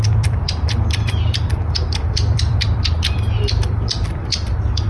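Baby grey squirrel suckling formula from a feeding syringe: quick, even clicking of its mouth, about four or five clicks a second, over a low steady hum.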